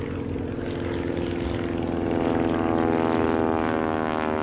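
Stinson Reliant's radial piston engine and propeller droning in flight, a steady pitched note that grows steadily louder as the aircraft comes closer.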